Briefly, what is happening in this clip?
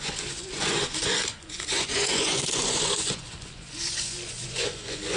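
Packing tape being torn and a cardboard shipping box scraped and rustled by hands as it is opened, in short irregular scratches.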